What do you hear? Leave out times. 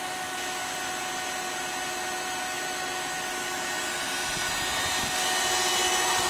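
Steady whirring hum of a powered-up CNC Swiss-type lathe and its motors and pumps, with several steady tones.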